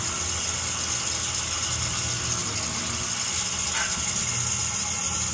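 Oil well pump jack running: a steady low mechanical hum from its drive as the beam and counterweights rock.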